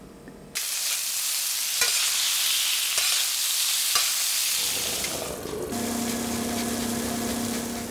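Pork chops sizzling in hot oil in a frying pan, starting suddenly about a second in, with a few sharp taps. In the last couple of seconds a steady low hum joins the sizzle before both cut off near the end.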